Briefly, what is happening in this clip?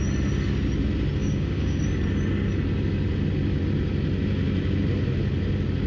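600cc racing motorcycle engine heard from onboard, running steadily at moderate revs as it rolls along in a pack of race bikes.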